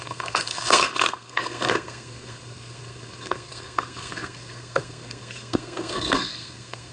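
Stiff clear plastic blister packaging crackling and snapping as it is pulled away from its cardboard backing card, a dense run of sharp crinkles for about the first two seconds, then scattered single clicks, the loudest about six seconds in. A steady low electrical hum sits underneath.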